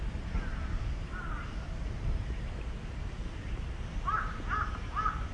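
Crow cawing: a couple of faint caws about a second in, then four harsh caws about half a second apart near the end, over a steady low rumble.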